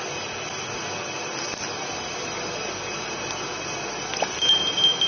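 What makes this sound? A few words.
arc welder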